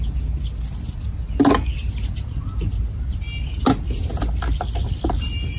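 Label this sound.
digging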